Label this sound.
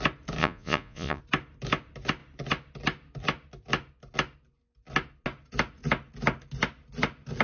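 knife chopping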